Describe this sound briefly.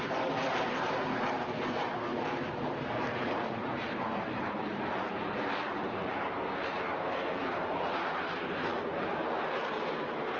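Twin jet engines of an F/A-18 Hornet fighter flying overhead, a loud continuous rush of jet noise.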